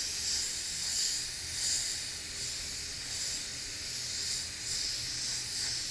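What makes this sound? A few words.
spray gun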